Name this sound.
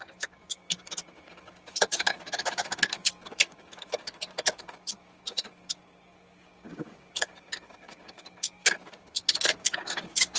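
nut driver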